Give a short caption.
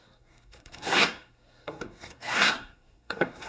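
Wooden moving fillister plane taking its final passes along a board edge to finish a rabbet.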